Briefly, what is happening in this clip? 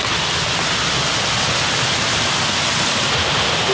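A wide waterfall with several streams pouring over a rock face, heard as a steady, even rush of falling water.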